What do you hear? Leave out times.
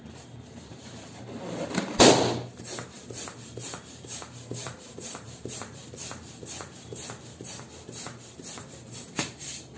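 Hands rubbing and squeezing an inflated latex balloon.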